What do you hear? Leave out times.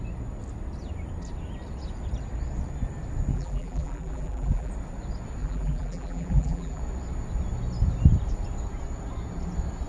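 Outdoor ambience: small birds chirping in short, scattered calls over a low, uneven rumble.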